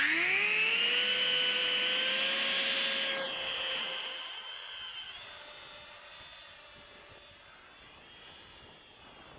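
The 70mm electric ducted fan of a DuraFly Zephyr jet glider spools up to full throttle with a rising whine and holds a steady, loud high whine for a few seconds. Then the whine shifts in pitch and fades as the hand-launched jet flies away.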